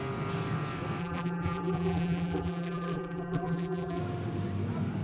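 JetCat turboprop turbine and five-blade propeller of a 1:3 scale Grob G 120TP model airplane in flight. A steady low propeller drone under a turbine whine that slides slowly down in pitch.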